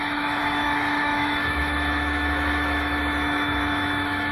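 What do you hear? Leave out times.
Handheld hot air gun running steadily, its fan whirring with a steady whine, blowing hot air onto heat-shrink tubing.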